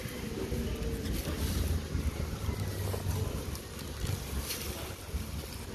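Wind buffeting a phone's microphone outdoors: a low, unsteady rumble.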